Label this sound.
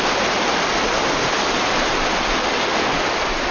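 sea waves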